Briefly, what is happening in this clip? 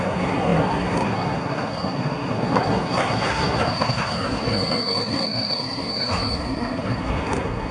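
Loaded container wagons of a freight train rolling past at speed: a steady rumble of wheels on rail, with irregular clicks as the wheels cross rail joints.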